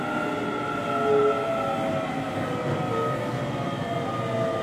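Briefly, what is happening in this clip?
Keio 7000 series electric train running, heard from aboard the motor car: several whining tones from the traction motors and their control gear fall slowly in pitch as the train slows, over the rumble of the wheels on the rails.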